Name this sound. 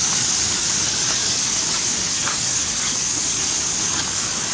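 waterfall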